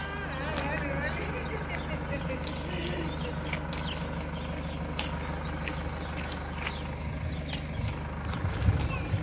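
A steady low hum, with a faint voice in the first second or two and a few low rumbles on the microphone near the end.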